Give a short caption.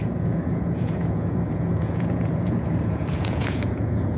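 A stamp-album page being turned: a few light clicks.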